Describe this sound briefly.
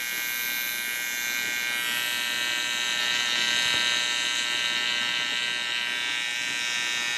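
Cordless T-blade hair trimmer buzzing steadily as it details the taper around the ear and sideburn.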